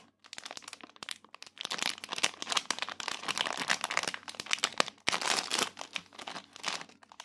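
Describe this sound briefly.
Plastic wrapper of a pork floss cake being torn open and crinkled by hand.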